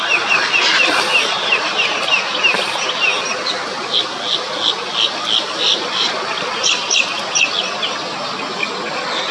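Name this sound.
songbird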